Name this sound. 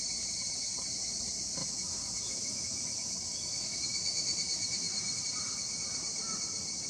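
insects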